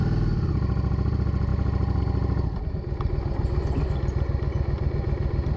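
Motorcycle engine running as the bike rolls slowly. About two and a half seconds in, its note drops to a lower, slower beat.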